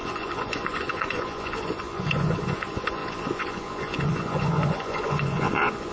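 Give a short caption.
Underwater ambience: a low rumble that comes and goes in short bursts, with scattered clicks and crackles.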